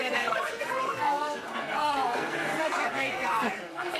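Speech only: a woman talking close to the microphone, with other people's chatter overlapping behind her.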